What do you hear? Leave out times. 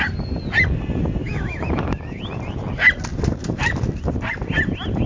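Barbucho sheepdogs barking in short, repeated barks while working a flock of sheep, over a steady low rumble of movement.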